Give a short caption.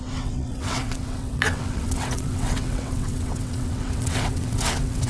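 A steady low hum with a scattered series of soft, short rustles and light taps, like gloved hands handling kitchen things.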